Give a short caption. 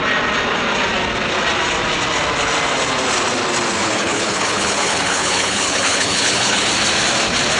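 Airbus A330 MRTT Voyager tanker's Rolls-Royce Trent 772B turbofans on final approach with gear down.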